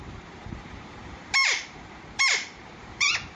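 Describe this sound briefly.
Alexandrine parakeet screeching.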